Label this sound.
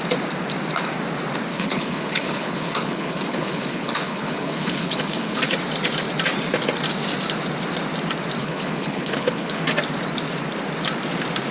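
clicks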